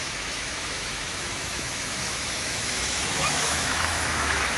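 Steady hiss of heavy rain. A car drives past on the wet road over the last two seconds, its tyre swish and engine swelling the sound.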